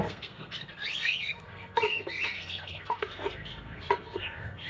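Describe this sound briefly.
A flock of small Australian parrots chirping and squawking in many quick, short calls. Now and then there is a sharp knock or scrape as clay-pot nest boxes are handled.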